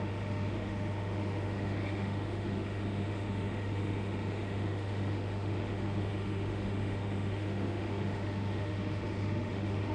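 A steady low hum under a constant hiss, unchanging and with no separate events standing out.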